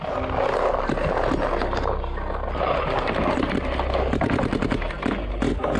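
Paintball markers firing in rapid strings of sharp pops, densest about four seconds in, over a steady low hum.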